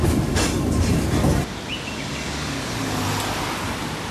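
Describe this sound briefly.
Peak Tram funicular car running downhill, heard from inside the car: a steady low rumble of wheels on rail with frequent, irregular sharp clacks.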